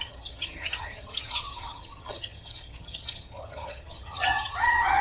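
Vegetable and tofu fritters deep-frying in hot oil: a steady sizzle with many small crackles and pops. About four and a half seconds in, a faint held high-pitched call joins in.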